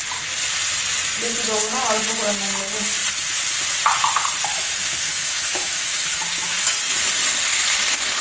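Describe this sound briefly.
Small whole potatoes frying in oil in a steel wok, a steady sizzle.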